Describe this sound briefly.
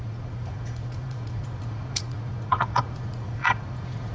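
About five short, sharp clicks.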